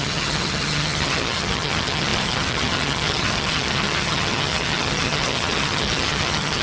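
A tall, narrow waterfall pouring over a rock overhang: a steady, even hiss of falling water.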